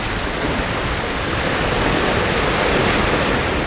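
Gentle surf washing on a sandy beach, with some wind: an even rushing noise that swells a little toward the middle and eases again near the end.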